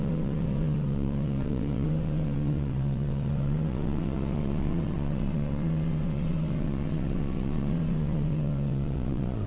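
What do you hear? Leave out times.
Kawasaki KRX 1000 side-by-side's parallel-twin engine running under steady throttle, with a low rumble beneath.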